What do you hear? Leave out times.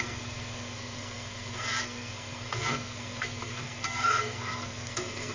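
Metal slotted spatula scraping and tapping against a non-stick frying pan in short, irregular strokes, stirring whole spices frying in oil, over a steady low hum.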